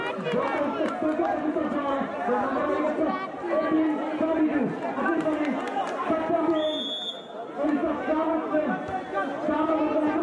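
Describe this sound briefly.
Crowd of spectators at an outdoor volleyball match talking and shouting over each other, a steady babble of many voices.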